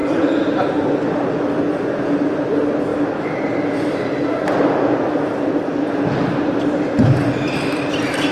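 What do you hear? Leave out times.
Table tennis hall between points: a steady hum with scattered short high squeaks and faint voices.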